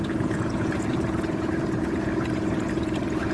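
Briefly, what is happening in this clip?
Petmate Infinity Elite pet water fountain running: water trickling steadily over the bowl, with a steady low electric pump hum underneath.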